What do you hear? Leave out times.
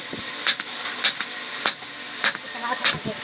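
Hammer blows on red-hot iron on an anvil as a meat cleaver blade is hot-forged.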